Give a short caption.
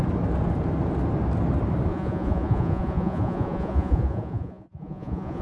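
Steady engine and road noise heard inside the cab of a Mercedes-Benz Actros truck cruising on the highway, mostly a low rumble.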